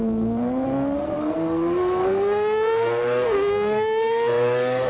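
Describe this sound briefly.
Onboard sound of a Yamaha R6's inline-four engine revving high under hard acceleration through an Akrapovic exhaust. The pitch climbs.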